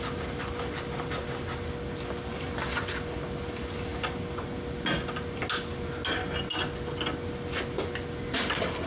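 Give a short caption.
Small metal clicks and handling noises as a drive adapter is fitted into a Bridgeport milling machine's spindle.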